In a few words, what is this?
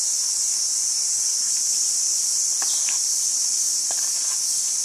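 insects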